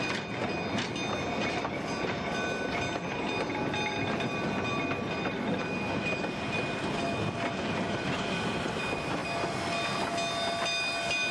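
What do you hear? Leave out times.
Narrow-gauge K-36 steam locomotive rolling slowly through a rail yard, heard from on board: a steady rumble of running gear and wheels on rail.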